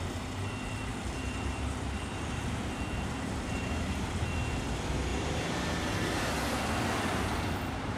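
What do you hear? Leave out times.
Aerial ladder fire engine's diesel engine running as it manoeuvres.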